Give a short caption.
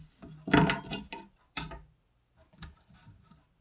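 Small knife being handled and set on the metal blade table of an Edge Pro sharpening system.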